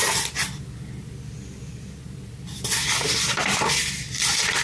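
Paperback book being handled and its pages turned: soft papery rustles and brushes, with a quiet gap of about two seconds in the middle.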